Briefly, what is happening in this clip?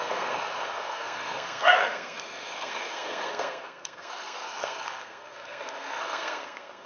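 Small electric motors of toy remote-control cars whirring, and their plastic wheels rolling on a hard stone floor.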